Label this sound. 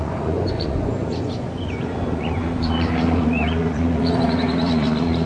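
birds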